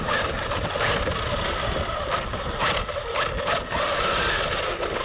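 Radio-controlled car running hard, its motor whine mixed with tyre and ground noise and several sharp knocks in the middle.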